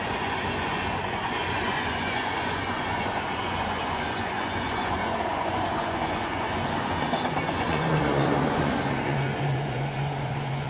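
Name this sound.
train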